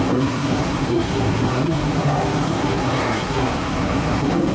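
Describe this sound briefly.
Touch-free automatic car wash bay, heard from inside a van's cabin as the van rolls in.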